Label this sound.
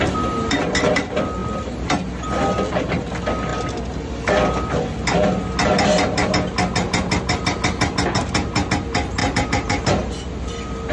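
hydraulic breaker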